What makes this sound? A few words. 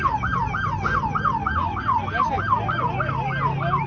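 police siren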